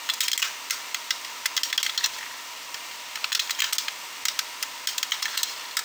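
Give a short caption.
A metal hook clicking and scraping against the pegs of a plastic loom as rubber loom bands are lifted off and pulled over them, in clusters of quick small clicks with short pauses between.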